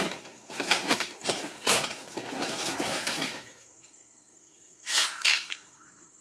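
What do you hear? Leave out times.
A steel shovel scraping and scooping white rock out of a pickup bed.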